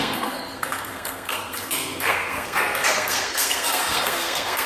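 Table tennis rally: the ball clicking sharply back and forth off the paddles and the table, a couple of hits a second.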